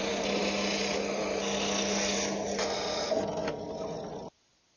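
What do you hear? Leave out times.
Bench drill press running, its bit boring a ventilation hole through a plywood panel: a steady motor hum under a rough cutting rasp.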